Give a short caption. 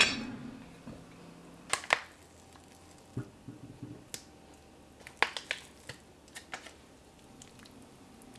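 Vegetables going into an enamelled cast-iron pot of simmering soup and being stirred with a wooden spatula, with knocks and clinks against the pot over a steady hum from the induction hob.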